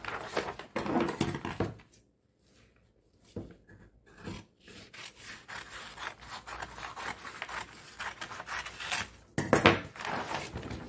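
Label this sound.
paper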